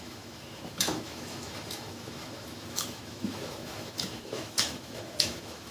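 Close-up eating sounds of a person chewing a mouthful of rice and egg omelette curry: irregular wet clicks and lip smacks, the loudest about half a second in.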